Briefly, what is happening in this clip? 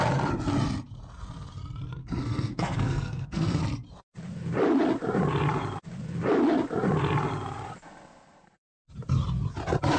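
Big cats roaring and growling: a run of separate roar clips spliced one after another, each cut off abruptly, with short silent gaps between them.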